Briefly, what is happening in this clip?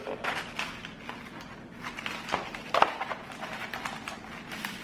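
A pink cardboard donut box being handled: irregular scraping, rustling and tapping as the lid is moved and pressed down by hand.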